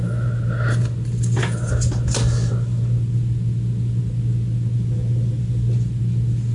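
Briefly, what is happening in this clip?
Hands handling trading cards in hard plastic holders: a few faint clicks and rustles spread through the stretch, over a steady low hum.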